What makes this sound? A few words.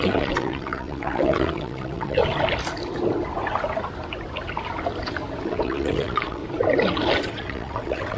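water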